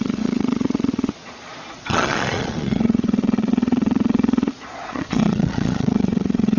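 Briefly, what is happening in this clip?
Leopard making a deep, rapidly pulsing rumbling growl while its head is scratched, a sound of contentment.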